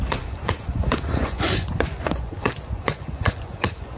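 Fixed-blade knife chopping into a thin, frozen, wet sapling about a quarter inch thick: about ten sharp chops, two or three a second, with a short pause in the middle. The loudest chop comes near the end.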